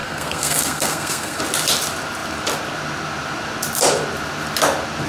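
Shrink-wrapped cardboard trading-card boxes being handled and set down against each other: scattered light taps and plastic rustles, the loudest about three and a half seconds in, over a steady low hum.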